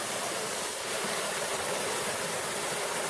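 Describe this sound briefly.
Caledonia waterfall in Cyprus's Troodos Mountains, a tall mountain waterfall falling onto rocks: a steady, unbroken rushing of water.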